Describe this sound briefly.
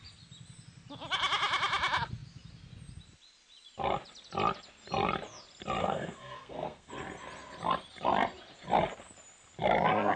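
A string of farm and domestic animal calls. A goat bleats several times.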